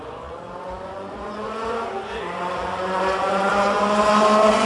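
Race car engine approaching on the circuit: its note climbs steadily as it accelerates and grows louder, coming close near the end.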